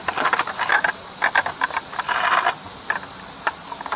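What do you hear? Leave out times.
Plastic toy vehicles clicking and knocking as they are handled and moved about in a cardboard box, over a steady high-pitched background drone.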